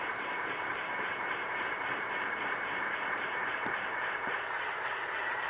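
Model diesel switcher locomotive's sound system playing a diesel engine running steadily as it pulls a short cut of freight cars, with a fast, even pulse in the engine sound.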